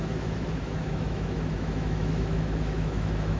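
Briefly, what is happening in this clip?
Straw bale chopper-blower running with a steady, loud drone, several held tones over a dense rumble, as it shreds a bale and blows the chopped straw out of its spout.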